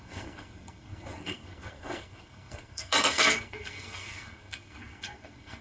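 Metal chopsticks, spoon and bowls clinking on a metal tray during a meal, with one loud ringing clatter about three seconds in. Otherwise there are only faint small clicks and eating sounds.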